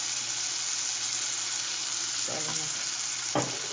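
Diced bacon and beef frying in olive oil in a pot, a steady high sizzle, with two sharp knocks near the end.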